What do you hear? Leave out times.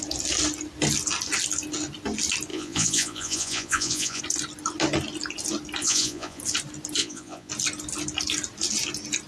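Close-miked wet, sticky clicks and squelches of rice and dal lentils being mixed by hand and eaten with the fingers, along with chewing. A faint steady low hum runs underneath.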